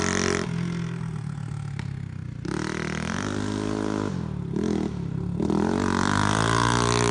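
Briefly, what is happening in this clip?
A homemade trike's Honda-style 107cc engine revving up and down while spinning donuts, its pitch rising and falling over and over.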